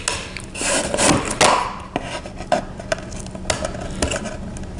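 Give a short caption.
Hands handling and opening a cardboard trading-card box: irregular bursts of rustling, scraping and crinkling.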